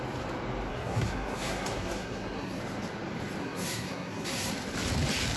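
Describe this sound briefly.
Doors of a wooden vanity cabinet under a washbasin being closed.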